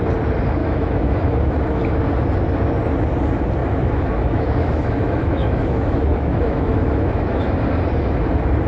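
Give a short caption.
Steady low rumbling outdoor background noise, with no single distinct event.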